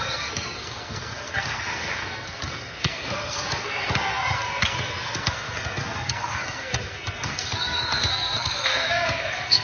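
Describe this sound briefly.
Basketballs bouncing on an indoor gym court during a basketball tryout, heard over a background of players' voices.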